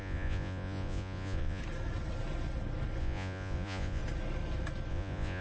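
Coach bus idling, heard from inside the passenger cabin: a steady low rumble with a faint steady hum over it.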